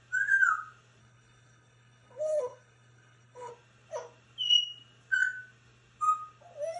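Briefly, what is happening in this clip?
African grey parrot making a string of short whistles, clicks and chirps with brief pauses between them, some of the whistles sliding down or rising and falling in pitch.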